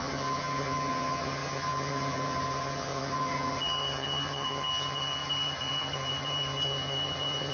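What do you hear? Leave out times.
Truck-mounted crane's diesel engine running steadily under load while the crane swings a lifted caboose body.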